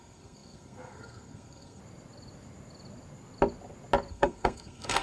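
Four sharp knocks on a door in quick succession about two-thirds of the way in, over steady cricket chirping. A louder rush of noise follows just before the end.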